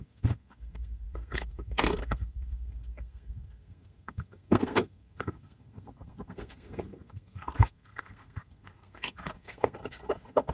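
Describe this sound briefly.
Hand reassembly of a plastic-cased voltage stabilizer: scattered clicks, knocks and small rattles of the plastic case being handled and turned over, and of screws being driven in with a hand screwdriver.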